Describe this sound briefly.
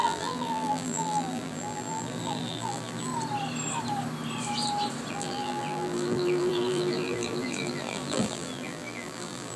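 Alaskan Malamute puppy whimpering softly.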